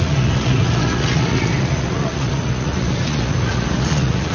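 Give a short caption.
A steady, high-pitched insect drone, unbroken, over a low background hum.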